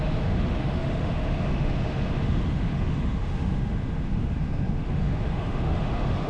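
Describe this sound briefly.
Yamaha Tricity 300 three-wheeled scooter being ridden, its engine note rising and falling with the throttle over a steady low wind rumble on the handlebar-mounted camera's microphone.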